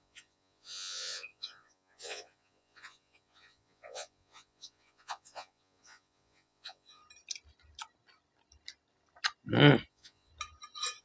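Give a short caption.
Crisp fried pani puri shells cracking and crunching as they are broken open with fingers and chewed, a scatter of sharp clicks through the whole stretch.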